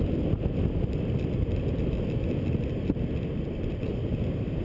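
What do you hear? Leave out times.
Wind buffeting a GoPro's microphone while coasting fast downhill on a bicycle, a steady dense noise heavy in the low end and unbroken throughout.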